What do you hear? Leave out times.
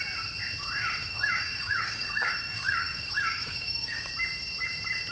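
Rapid, continuous bird chirping over a steady high-pitched insect drone.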